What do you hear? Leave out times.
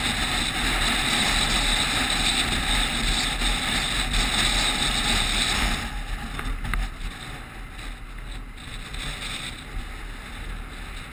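Wind and road noise rushing over a motorcycle-mounted camera's microphone while riding on wet tarmac.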